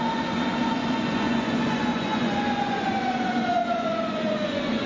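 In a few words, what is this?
electric train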